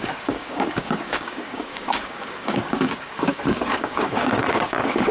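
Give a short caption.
Cardboard toy box being torn open by hand: fingers scratching and picking at the sealed flaps.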